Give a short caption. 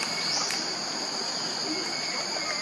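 Steady, high-pitched insect chorus.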